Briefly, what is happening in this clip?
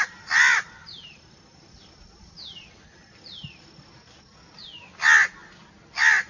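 House crows cawing.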